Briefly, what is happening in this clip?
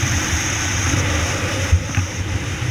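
Dirt bike engine running steadily under way, with wind and road noise over the helmet camera's microphone.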